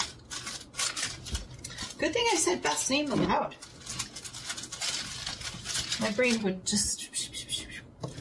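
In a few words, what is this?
plastic bag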